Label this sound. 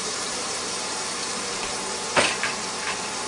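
frying pan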